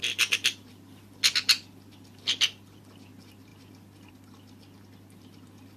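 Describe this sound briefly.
Senegal parrot chick giving short, rasping squawks while being hand-fed formula from a pipette, the begging calls of a feeding chick. About a dozen calls come in irregular clusters.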